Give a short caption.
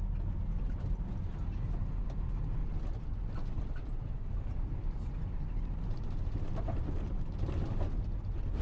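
Box truck driving, heard from inside the cab: a steady low engine and road rumble, with scattered clicks and rattles.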